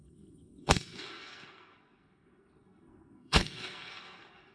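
Scoped rifle fired twice, about two and a half seconds apart, each sharp shot trailing off in about a second of echo down the range.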